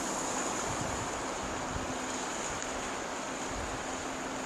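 Steady rush of shallow stream water, with a person in waders splashing through it.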